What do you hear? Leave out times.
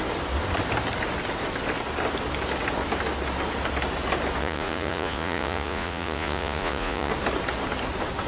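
Steady rain falling, with scattered light drop ticks.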